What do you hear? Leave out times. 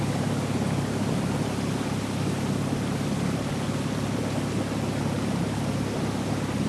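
Motorboat engine running steadily under way, an even low hum that does not change.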